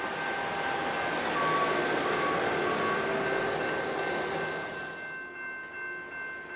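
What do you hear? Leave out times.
Railway tie-gang track-maintenance machines rolling past on the rails, their engines and wheels running, with a grade-crossing warning bell ringing steadily the whole time.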